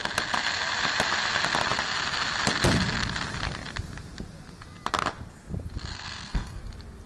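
Aerial fireworks shells bursting: a sharp bang at the start, then a quick run of crackling pops with a deep boom about two and a half seconds in, and further single bangs about five and six and a half seconds in.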